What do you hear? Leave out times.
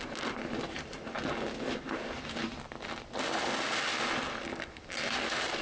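Soapy car wash sponges squeezed again and again in soapy water, the suds and water pressed out with each squeeze.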